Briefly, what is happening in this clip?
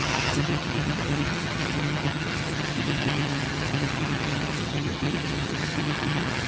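Electric-hauled passenger express (an EU44 Husarz locomotive with a long rake of coaches) passing close at speed. A few sharp clicks come as it approaches.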